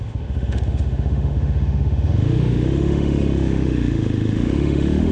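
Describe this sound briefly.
Enduro motorcycle engine being ridden off-road, the revs climbing and falling repeatedly as the throttle is worked.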